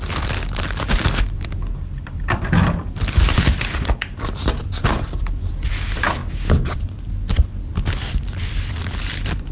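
Crinkling and rustling of a clear plastic bag wrapped around the microphone's cable, along with a paper instruction sheet being handled, in several bursts with sharp crackles. The handling stops shortly before the end.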